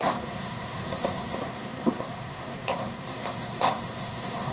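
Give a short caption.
Scattered light clicks and taps of small objects being set down on a table.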